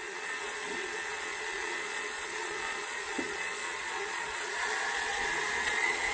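KitchenAid stand mixer's motor running steadily, beating a bowl of buttercream icing (butter, icing sugar and vanilla). It gets a little louder about five seconds in and cuts off suddenly near the end.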